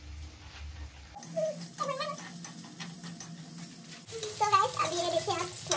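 Vegetables sizzling in hot oil in an iron kadai while a metal spatula stirs them, clinking and scraping against the pan.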